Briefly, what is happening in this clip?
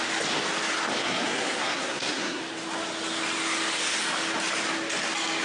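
Ice hockey play: skates scraping on the ice, with several sharp knocks of sticks and puck.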